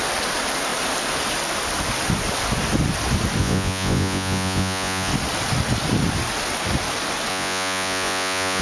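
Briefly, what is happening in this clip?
Mountain river water rushing over rocks in a steady, even rush.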